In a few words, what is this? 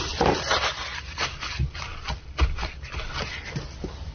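paper handling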